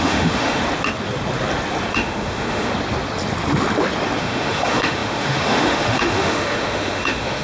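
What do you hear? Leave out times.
Small sea waves lapping on a sandy shore with a steady wash and some wind on the microphone.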